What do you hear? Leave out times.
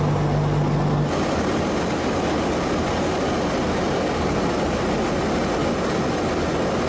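Tupolev Tu-95MS bomber's four turboprop engines and contra-rotating propellers running in a loud, steady drone with a low pitched hum. The sound changes abruptly several times.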